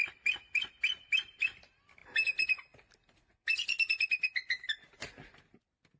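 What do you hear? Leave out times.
Bald eagle calling: three runs of rapid, high piping notes.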